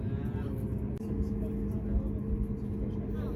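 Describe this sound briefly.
Steady cabin hum of a Boeing 737 MAX 8 taxiing, heard from inside the passenger cabin.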